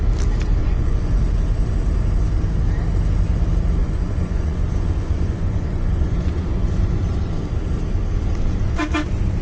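Steady low rumble of a sleeper coach's engine and road noise heard inside the passenger cabin, with a short, pulsing horn honk about eight and a half seconds in.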